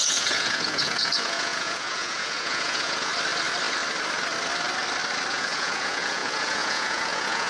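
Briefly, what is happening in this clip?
Go-kart engine running and revving up and down through corners, heard from on board the kart.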